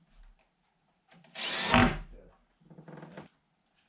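Cordless drill driving small screws through a shelf bracket into a log wall: one short burst lasting under a second about one and a half seconds in, then a fainter, shorter run about three seconds in.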